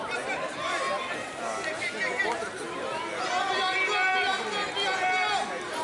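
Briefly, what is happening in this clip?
Several voices shouting and calling over one another, with no break, as spectators and players yell during a rugby game.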